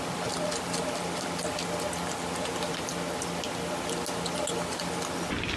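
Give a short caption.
A person eating a chewy glutinous-rice pastry: soft, irregularly spaced mouth clicks and smacks of chewing.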